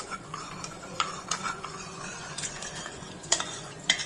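A steel spoon clinking and scraping against a ceramic bowl as custard powder paste is stirred, then scraped out into hot milk: light, scattered taps over a faint steady low hum.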